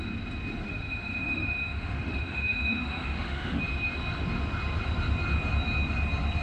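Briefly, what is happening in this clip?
Passenger train rolling slowly past, with wheel rumble and occasional knocks at rail joints under a steady high whine.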